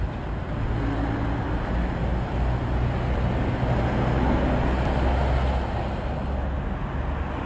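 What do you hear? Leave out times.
Road traffic at a roundabout: vehicle engines running close by.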